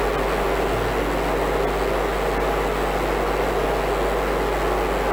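Steady, even rush of a fan-driven room cooling unit running, with a low hum under it. A few faint small clicks of plastic model parts being handled.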